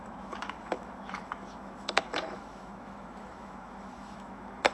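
Wooden toy blocks clacking as they are handled and set down against the surface and each other: a few light clicks, a cluster about one and a half seconds in, and a sharp pair near the end.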